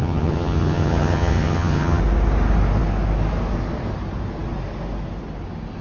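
A heavy road vehicle passes close by. A deep engine rumble and road noise swell to their loudest a second or two in and then fade away, and a thin high whine rises and holds through the middle of the pass.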